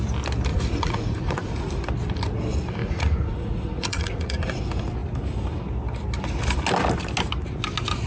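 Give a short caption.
Small plastic clicks and rattles of wiring harness connectors being unplugged from a pickup's power window and lock switch, with a small screwdriver pressing the release tabs.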